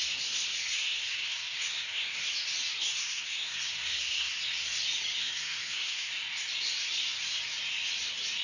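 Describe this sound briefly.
Budgerigars chirping continuously, a dense, steady chatter of many small calls.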